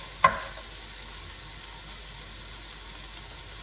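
Chopped lobster pieces sizzling steadily in hot oil with garlic and onion in a frying pan, with one sharp knock about half a second in.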